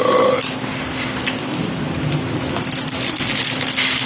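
Crinkling and crackling of foil trading-card booster-pack wrappers being torn and handled, starting about three seconds in. Before that come a few faint clicks of cards being handled.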